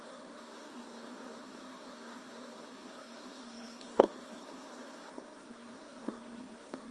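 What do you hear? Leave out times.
Saskatraz honeybees from a newly installed package buzzing at the hive entrance.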